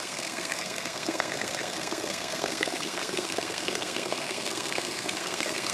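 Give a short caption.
Steady rushing of a flowing mountain stream.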